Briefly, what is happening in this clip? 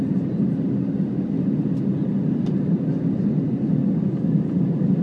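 Airliner cabin noise on final approach: a steady drone of engines and airflow.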